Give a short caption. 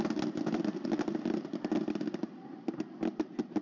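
Fireworks display.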